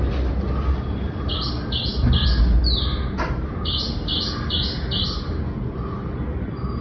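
A bird calling: two runs of four short, shrill notes, evenly spaced, the second run about two and a half seconds after the first.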